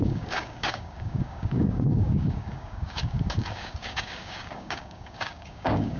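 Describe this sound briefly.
A draft horse's hooves thudding and knocking irregularly on a horse trailer's floor and ramp as he steps into and out of the trailer.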